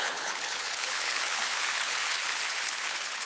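Large audience applauding, a steady, dense clapping.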